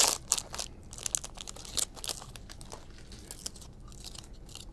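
Foil trading-card pack wrappers crinkling as they are handled, a short burst right at the start, followed by light clicks and rustles of cards being handled and flipped through.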